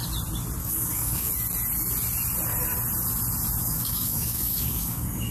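A steady low hum of outdoor background, with a few faint soft scrapes of gloved hands working soil around a freshly planted canna lily.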